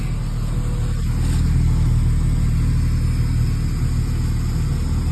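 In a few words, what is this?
car exhaust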